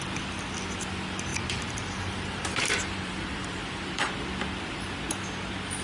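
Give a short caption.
Scattered light clicks and clinks of small metal parts being handled while an LED drop-in module is fitted into a Maglite ML300L flashlight head.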